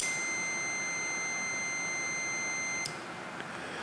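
A 2021 Ford Mustang Mach-E GT high-voltage battery positive contactor clicks closed when its 12-volt coil is energized. A multimeter's continuity tester then beeps steadily for about three seconds, the sign that the contacts are closed and carrying a connection. A second, softer click as the contactor opens ends the beep.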